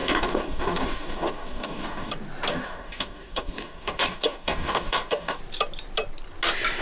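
Wall cuckoo clock ticking, a run of clicks.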